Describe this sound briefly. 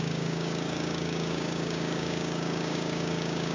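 Honda engine running on wood gas from a wood gasifier, driving an alternator; it runs steadily.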